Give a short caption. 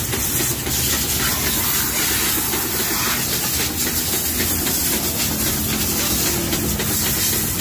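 High-pressure washer jet spraying a motorcycle: a steady hiss of water striking the front wheel and engine.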